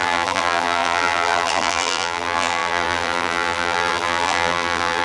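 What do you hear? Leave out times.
Electric hand mixer running steadily with its beaters in a stainless steel bowl of mashed food. The beaters give occasional sharp clicks as they knock against the bowl.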